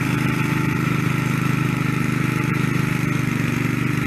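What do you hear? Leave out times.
Snapper rear-engine riding mower's 8 hp engine running steadily as it mows, with its blade engaged. The hum fades gradually as the mower moves away.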